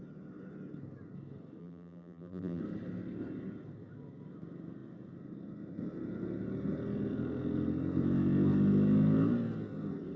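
Motorcycle engine running with road and wind noise, heard from the rider's seat while riding in traffic. The engine grows louder through the second half, then drops back shortly before the end.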